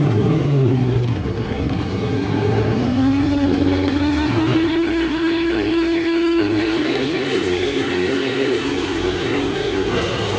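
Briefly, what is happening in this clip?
Modified pulling truck's engine at full throttle, pulling the sled.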